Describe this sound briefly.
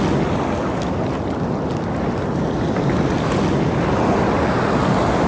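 Steady wash of sea water with wind, heard from a small boat on the open ocean.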